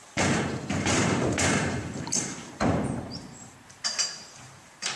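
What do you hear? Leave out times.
Horse hooves striking the wooden ramp and floor of a horse trailer as the horse walks in.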